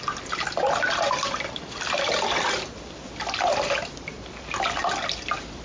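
Wet handspun wool yarn squeezed out by gloved hands over a stainless steel pot, the mordant liquid running and dripping back into the pot in four bursts, one per squeeze.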